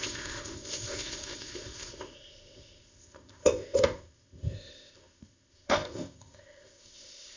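Hot water and parboiled spaghetti poured from a cooking pot into a plastic colander in a stainless-steel sink, splashing for about two and a half seconds as the pasta is drained. Four sharp knocks follow, pot and colander clattering in the sink.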